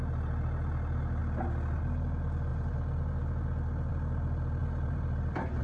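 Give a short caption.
1997 New Holland 555E backhoe loader's four-cylinder diesel engine running steadily while the loader arms raise and lower the front bucket.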